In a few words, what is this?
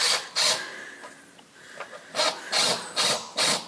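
drill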